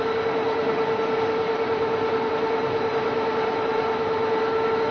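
Metal-working machine tools running in a crankshaft machining hall: a steady mechanical whine over an even noise, unchanging throughout.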